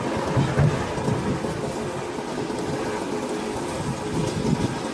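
Steady low rumble of outdoor site noise with wind on the microphone, and a couple of brief dull knocks about a second in and near the end.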